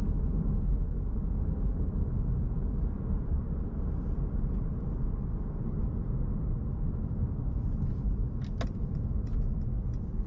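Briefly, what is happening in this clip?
In-cabin sound of a 2020 Mercedes-Benz C200 Coupé on the move: its 1.5-litre four-cylinder petrol engine and tyre and road noise make a steady low rumble.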